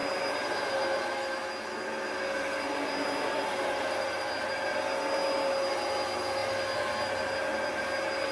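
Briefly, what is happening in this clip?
Dyson DC01 upright vacuum cleaner running steadily with a high motor whine.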